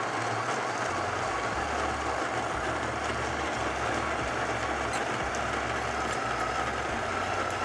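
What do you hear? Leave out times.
WPM Welhome Pro ZD-10T electric conical burr coffee grinder grinding an 18 g dose of beans: a loud, steady grinding with a motor whine.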